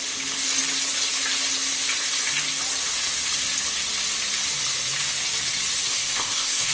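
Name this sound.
frying fish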